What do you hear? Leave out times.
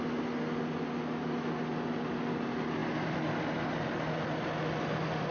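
1995 Sharp Comfort Touch 8,500 BTU window air conditioner running steadily, its fan motor bearings freshly oiled.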